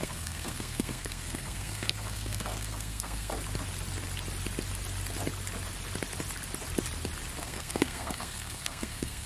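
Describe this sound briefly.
Steady rain falling, with many individual drops heard as sharp little ticks over an even hiss.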